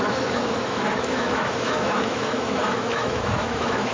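Honey bees buzzing around an open hive as a package colony is being installed: a steady hum, with a few faint knocks.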